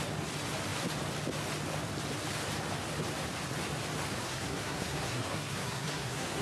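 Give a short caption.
Motorboat under way at speed: the engine's steady low drone under the rush of water along the hull and wind buffeting the microphone.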